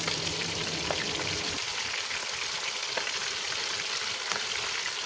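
Oil sizzling steadily around minced-meat nargisi koftas shallow-frying over medium heat, with a few faint pops.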